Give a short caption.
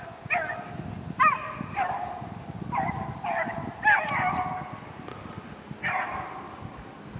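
A pack of beagles baying on a rabbit's trail, giving many short, overlapping calls that rise and fall.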